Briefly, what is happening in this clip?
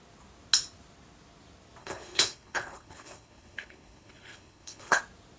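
Hands handling small 3D-printed plastic plates: scattered light clicks and taps of hard plastic set down on and picked up from a paper-covered table, about eight in all.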